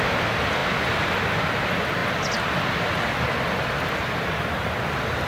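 Steady wash of sea surf on the chalk shore under light wind, with a few faint high chirps.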